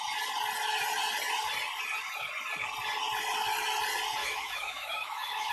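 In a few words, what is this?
hair dryer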